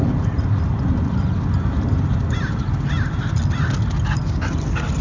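A dog whimpering in short, high, rising-and-falling whines about twice a second, starting about halfway in, over a steady low rumble.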